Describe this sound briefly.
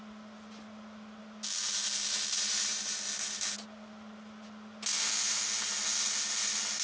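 Hobart wire-feed welder laying short welding beads on steel frame tubing.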